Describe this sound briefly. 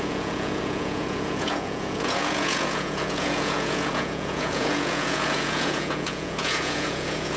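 Victory MDWC1500 wood chipper/shredder's 13.5 HP gas engine running steadily at working speed.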